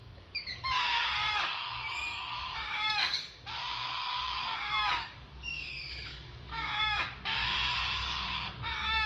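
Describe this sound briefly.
Baby parakeets giving harsh, raspy begging calls as they are fed from a syringe.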